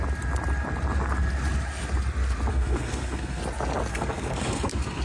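Wind buffeting the microphone: a fluctuating low rumble that eases about two and a half seconds in, with a few faint clicks near the end.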